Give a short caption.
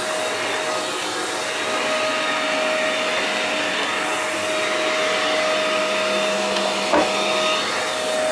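Shark Navigator NV201 upright vacuum cleaner running steadily with a constant motor whine, pushed back and forth over carpet; its suction is working normally after reassembly.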